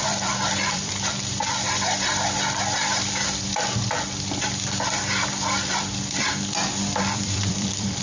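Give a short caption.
Oil sizzling as peeled hard-boiled eggs fry in a nonstick pan, with a spoon stirring and clicking against the pan.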